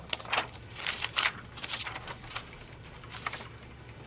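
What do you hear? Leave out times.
Small clicks, taps and rustles of papers and objects being handled on an office desk.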